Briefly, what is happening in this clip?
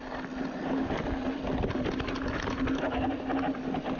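A 2021 Scott Spark 960 mountain bike rolling fast down a dirt trail: tyres crunching and scraping over dirt and debris, the bike rattling over bumps, with a steady low hum underneath.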